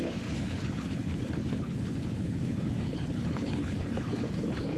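ATV or UTV engines running steadily and loudly.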